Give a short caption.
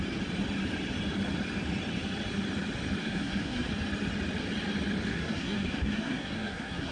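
Container freight train passing close by: a steady rumble and clatter of wagon wheels on the rails.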